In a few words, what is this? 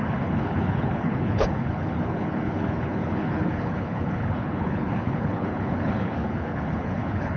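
click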